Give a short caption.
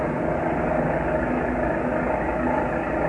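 Steady low background rumble with a faint hum, even throughout.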